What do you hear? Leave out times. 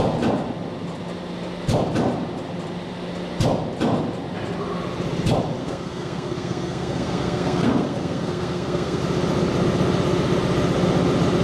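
Amada TP-110C 110-ton C-frame mechanical press running on a test run.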